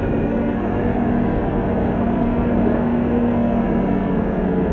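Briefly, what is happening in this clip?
Diesel engine of a Komatsu PC200-6 hydraulic excavator running steadily while the machine digs and swings, its pitch shifting slightly with the load.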